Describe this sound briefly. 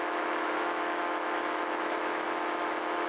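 Small aircraft's engine running steadily in level flight, an even drone with no change in pitch or loudness.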